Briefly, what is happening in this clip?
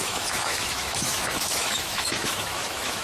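A column of soldiers marching off on foot: many overlapping footsteps and knocks of gear.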